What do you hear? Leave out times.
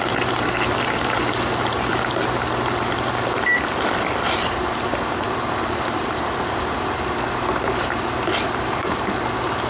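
Pot of kimchi hot pot simmering, a faint steady bubbling and crackle.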